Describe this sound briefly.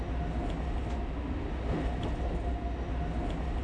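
Alishan Forest Railway train running along the line.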